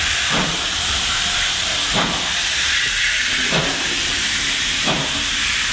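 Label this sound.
steam train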